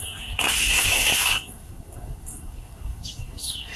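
A hit drawn on a vape, a Bonza rebuildable dripping atomizer on a Pulse box mod: a hiss of air and vapor about a second long, starting about half a second in. Only faint small sounds follow.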